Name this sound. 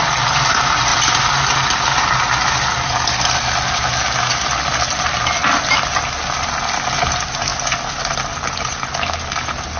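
frying egg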